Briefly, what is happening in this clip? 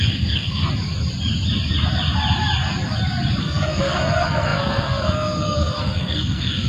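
Morning birdsong: several birds chirping in repeated short trills, over a steady high-pitched hum.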